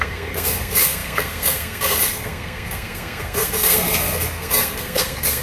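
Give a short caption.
Small side-dish plates and a steel cup clinking and being set down on a table, a scatter of light knocks over a steady low hum.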